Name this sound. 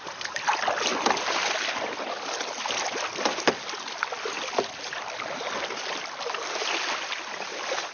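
kayak on water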